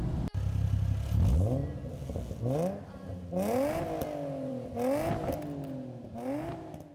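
2006 Nissan 350Z's 3.5-litre V6 through a cat-back dual exhaust: a short stretch of steady running under acceleration, then a sudden cut to repeated free-revving throttle blips, each rising sharply and falling back, fading out near the end.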